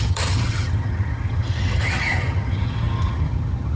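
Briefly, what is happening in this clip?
Ducati 1199 Panigale S's Superquadro 1198 cc L-twin engine started from cold: a few clicks.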